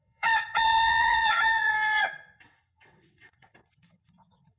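A rooster crowing once, a single cock-a-doodle-doo of about two seconds: a short first note, then a long held note that steps down slightly before cutting off. A few faint clicks follow.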